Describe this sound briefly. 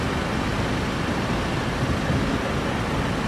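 Steady city traffic noise: an even hum of engines and road noise, with no single vehicle standing out.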